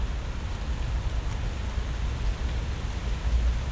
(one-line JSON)
{"title": "Tempelhofer Feld, Berlin, Deutschland - falling leaves", "date": "2012-11-11 14:00:00", "description": "gray autumn day, light breeze in the poplars, some rain drops and leaves are fallig down.\n(SD702, AT BP4025)", "latitude": "52.48", "longitude": "13.40", "altitude": "42", "timezone": "Europe/Berlin"}